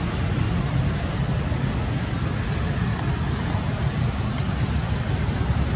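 A steady low rumble of outdoor background noise with no breaks. A little past halfway comes a brief high, thin tone with a click.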